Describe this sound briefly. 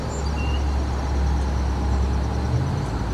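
Outdoor ambience: a low, steady engine hum from a distant motor that shifts pitch a few times, under a continuous high insect trill, with a few short bird chirps scattered through.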